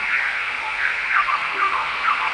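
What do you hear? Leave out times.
Rainforest ambience: a dense chorus of small animal calls, many quick falling chirps and trills overlapping.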